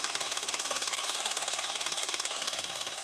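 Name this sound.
airsoft gun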